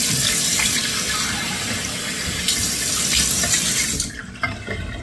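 Cold water running from a bathroom sink tap, with a few splashes as water is cupped onto a face; the running water stops about four seconds in, leaving faint drips.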